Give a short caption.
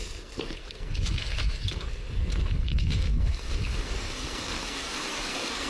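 Wind buffeting the microphone, with footsteps clicking and splashing on stones in a shallow mountain stream.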